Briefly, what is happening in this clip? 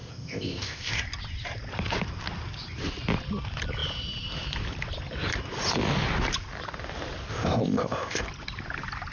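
Scattered knocks and clicks from fishing gear being handled in a canoe.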